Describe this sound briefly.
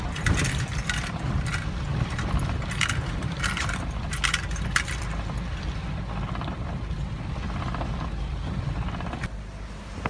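Road noise inside a moving car: a steady low rumble as it drives on a wet, potholed road, with scattered knocks and rattles as it jolts over the bumps.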